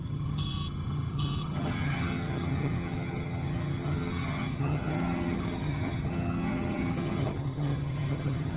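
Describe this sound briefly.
KTM 1290 Super Duke R's V-twin engine running.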